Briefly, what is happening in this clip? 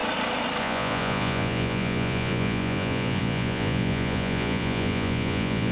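Eurocopter EC135 helicopter running steadily, its rotor and turbine noise carrying a high whine.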